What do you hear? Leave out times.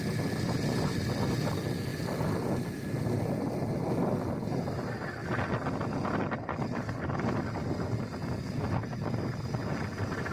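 Quad bike engine running while riding over sand, mixed with steady wind noise buffeting the microphone.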